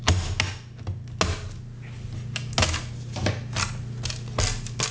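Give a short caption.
Bottom case of a Dell Latitude 7490 laptop being pried off around its seam with a small pry tool. A series of sharp, irregular clicks sounds as the case's clips snap loose.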